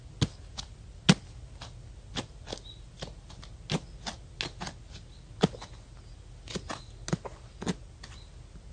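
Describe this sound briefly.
A small red-bladed hand pick chipping and scraping into the soil around a root, making irregular sharp clicks and knocks.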